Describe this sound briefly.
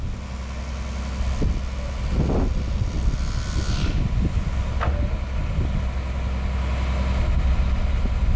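Mobile crane's diesel engine running steadily during a lift, with a few scattered knocks and clanks.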